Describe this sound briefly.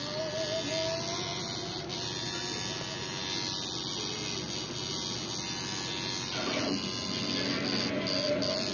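An electric tattoo machine buzzes steadily as it drives the needle into the skin while shading a forearm.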